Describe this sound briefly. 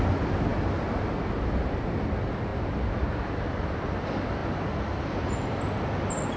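Steady low rumble of rail and town traffic beside the railway.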